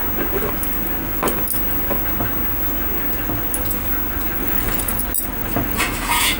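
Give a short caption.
Scattered small metallic clicks and clinks as hands work a metal crochet hook through yarn, about eight sharp ticks spread unevenly.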